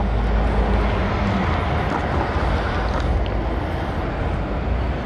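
Gasoline pumped from a station nozzle into a motorcycle's fuel tank: a steady rushing hiss that starts right at the beginning, with a low rumble underneath.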